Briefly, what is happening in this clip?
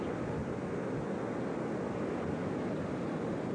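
Ocean surf breaking on a rocky shore: a steady rushing noise with no single wave standing out.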